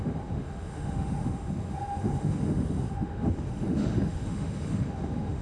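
Deep, uneven rumble of a large container ship's engines and machinery as the ship passes close, with a faint steady whine over it.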